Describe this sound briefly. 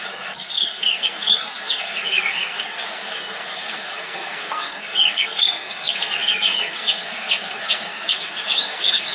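Wild Oriental magpie-robin singing: phrases of clear, varied whistles and quick rising and falling notes, broken by short pauses, over a steady background hiss.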